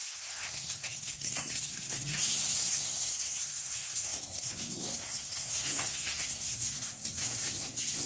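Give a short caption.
Water from a hose spraying and splashing hard against a motorcycle's spoked front wheel, mudguard and engine casing, rinsing off washing-powder suds, a steady hissing gush.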